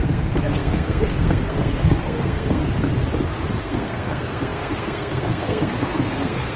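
Forest ambience: a steady rushing hiss, with cicadas buzzing high above it in even pulses, about three every two seconds.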